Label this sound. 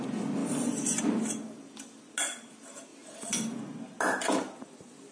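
pouring liquid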